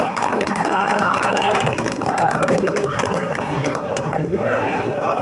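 Several people shouting and calling out on an outdoor football pitch, voices overlapping, as a goal is scored. Scattered sharp clicks run through the shouting.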